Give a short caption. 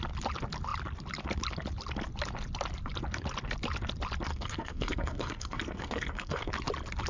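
A Kai Ken dog lapping water from a plastic bottle held to its mouth: a rapid, continuous run of wet licks and splashes.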